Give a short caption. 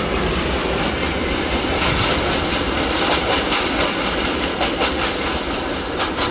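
Military train of wagons loaded with army vehicles rolling away along the track: a steady rumble of wheels on rails with scattered sharp clicks over the rail joints, slowly fading.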